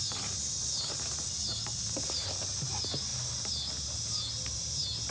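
Steady high-pitched insect chorus, pulsing slightly faster than once a second, over a low steady hum. A few soft clicks come from a hand moving through soil and dry sticks.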